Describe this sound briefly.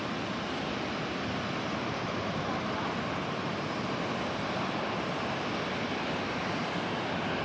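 Jet engines of a twin-engine narrowbody airliner running at high thrust during its takeoff roll: a steady, even rushing jet noise.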